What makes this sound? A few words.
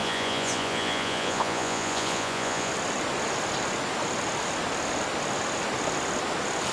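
insect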